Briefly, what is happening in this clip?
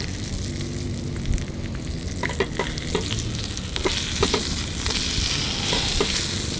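Breaded crappie fillets sizzling in oil on the painted metal top of a propane stove, used with no pan.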